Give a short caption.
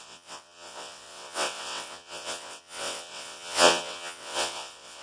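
Plastic packaging crinkling and rustling in the hands as a wrapped piece is unwrapped, in irregular crackles.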